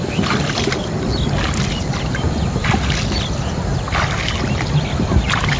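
A person wading through shallow canal water, with irregular splashes and sloshing as the legs push through it, roughly one step a second.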